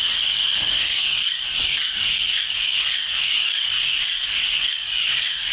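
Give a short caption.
Spray foam gun spraying two-component polyurethane foam insulation: a loud, steady hiss with a fine crackling, rattling texture and a few short dips. A few dull low thuds sound now and then.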